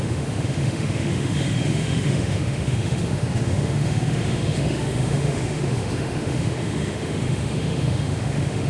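Steady low rumbling noise throughout, with a faint thin high tone lasting under a second about one and a half seconds in.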